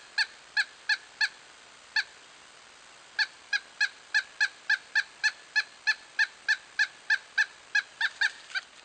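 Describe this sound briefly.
Pileated woodpecker calling.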